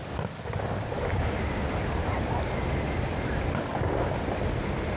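Fireworks going off: a quick pair of sharp bangs about half a second in and a single bang almost four seconds in, over steady outdoor background noise.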